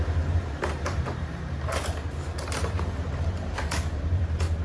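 Clear plastic food container being handled and lifted: a string of short, light plastic clicks and crackles, irregularly spaced, over a steady low hum.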